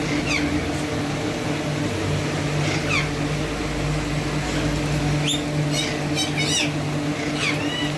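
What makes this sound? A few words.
parakeet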